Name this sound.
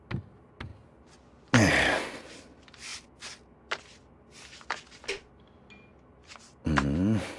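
footsteps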